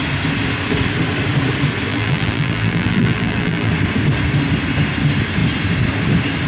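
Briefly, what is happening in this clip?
Container wagons of a freight train rolling past on the track: a steady rumble of steel wheels on rail, broken by many short knocks.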